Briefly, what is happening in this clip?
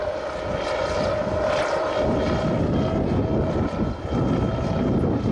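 Research drone in flight at full payload, its motors and propellers giving a steady hum with one held tone, over an uneven low rumble.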